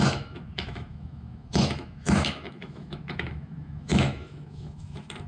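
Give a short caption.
Claw hammer striking a small leftover part of a Bluetooth speaker against a concrete floor: about a dozen and a half sharp knocks at uneven intervals, some in quick pairs, with pauses between.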